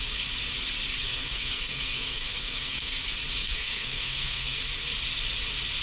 water leaking from borehole ... supplies to an irrigation system ... dpa 4060s in parabolic to mixpre3 ... spraying a potato crop ...
England, United Kingdom, 22 July 2022